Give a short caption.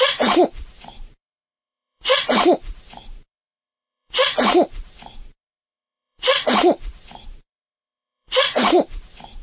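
A baby sneezing.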